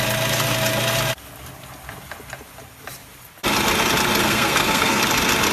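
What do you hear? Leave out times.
1947 South Bend 9A lathe running under power: a steady mechanical hum from motor and gearing.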